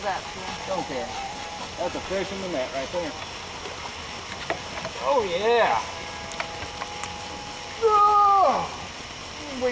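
Indistinct human voices calling out in short exclamations, with louder calls about five and a half seconds in and again about eight seconds in.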